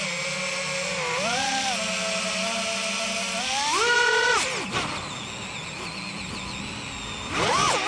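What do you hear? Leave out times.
A 5-inch FPV quadcopter's brushless motors and 5x4.3x3 tri-blade propellers whine over a steady hiss, as heard from the drone itself.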